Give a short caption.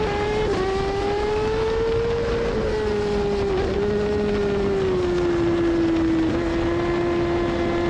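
Kawasaki Ninja ZX-10R's inline-four engine running at high revs under load.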